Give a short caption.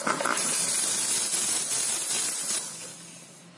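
Espresso machine steam wand being purged.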